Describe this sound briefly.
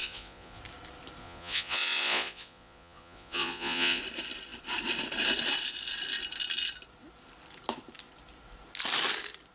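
Dry dog kibble rattling as a plastic scoop digs into it in a glass jar and pours it into a stainless steel bowl.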